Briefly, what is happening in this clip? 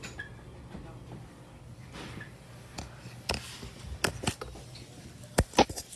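Low steady hum of a JR 227 series electric train creeping along a platform.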